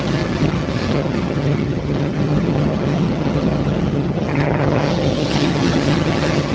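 Wind buffeting the microphone over the rush of water as a small fishing boat runs through choppy water, with a faint steady motor hum underneath. A brief louder rush comes about four seconds in.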